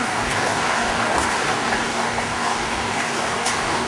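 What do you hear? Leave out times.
Shallow river flowing and rippling steadily around a wading angler, with a few brief faint clicks now and then.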